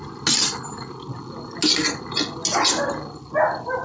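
A spatula stirring chunks of breadfruit in a simmering pan, with several sharp scrapes and knocks against the pan. A short pitched sound comes near the end.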